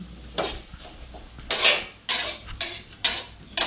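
A metal spatula scrapes and clatters against a steel wok as sliced bamboo shoots are stir-fried, in about six separate strokes.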